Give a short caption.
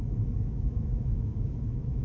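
A car driving slowly along a narrow lane, heard from inside the cabin: a steady low rumble of engine and tyres on the road.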